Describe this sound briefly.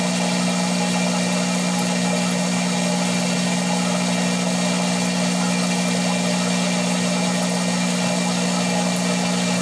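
Water pump of a turtle tank running: a steady low hum over an even hiss, unchanging throughout.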